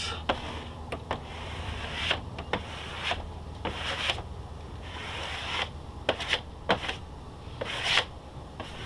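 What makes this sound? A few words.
squeegee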